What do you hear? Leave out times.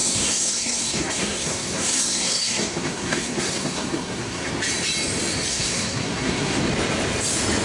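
Freight cars of a mixed manifest train rolling past: a steady rumble and clatter of steel wheels on rail, with a thin high wheel squeal running over it and occasional sharp clanks.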